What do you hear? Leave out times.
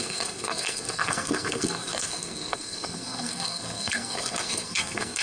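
Close-up eating sounds from a man eating rice and meat curry with his fingers.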